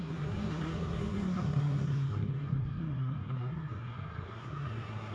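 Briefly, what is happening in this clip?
Passing road traffic.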